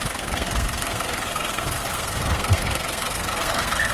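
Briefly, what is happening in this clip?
A John Deere utility tractor's diesel engine running steadily under load as it pulls a red rear-mounted potato digger through the field.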